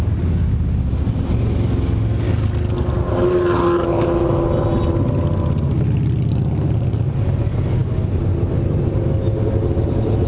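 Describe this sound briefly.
A procession of motorcycles riding by, their engines running in a steady low drone.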